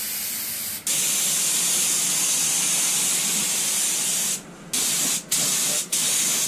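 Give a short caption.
Gravity-feed compressed-air spray gun spraying paint: a loud, steady hiss of air, broken by short gaps as the trigger is let go and pulled again.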